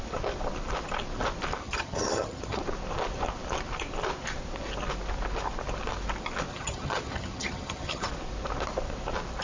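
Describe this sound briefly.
Close-miked chewing of japchae glass noodles and vegetables, with many small wet mouth clicks.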